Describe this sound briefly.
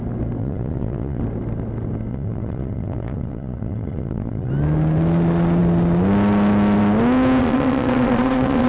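Volantex Phoenix 2400 motor glider's brushless electric motor and propeller, heard from the onboard camera.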